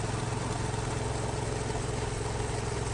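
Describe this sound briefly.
Yamaha MT-07's 689 cc parallel-twin engine running steadily while riding, under a constant rush of wind and road noise.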